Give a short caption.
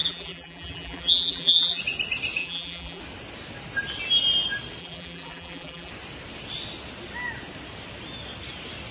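Songbirds singing in short phrases of quick high chirps and trills over a steady background hiss.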